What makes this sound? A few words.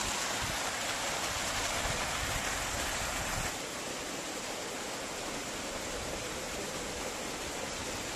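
river water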